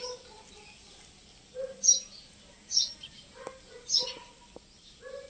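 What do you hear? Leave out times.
Small birds chirping.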